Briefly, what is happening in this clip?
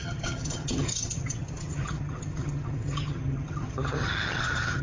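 Metal serving tongs and a ladle clinking and tapping against ceramic plates and a bowl as food is served: a string of light, irregular clicks over a steady low hum.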